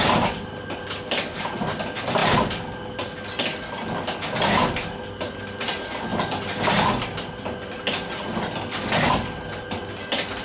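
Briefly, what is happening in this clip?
Old platen letterpress machine running at a steady pace.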